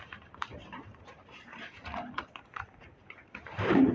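Bible pages being turned: faint, scattered soft clicks and rustles, with one louder brief noise at the very end.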